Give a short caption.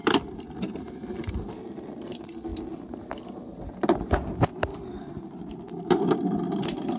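Two Beyblade spinning tops spinning and grinding across a wooden board, a steady rattling scrape.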